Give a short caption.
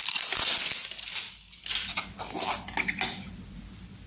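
Thin plastic slime cups being handled: lids peeled off and the cups crinkled and squeezed as the slime is pushed out. The result is a string of short crackles and tearing sounds.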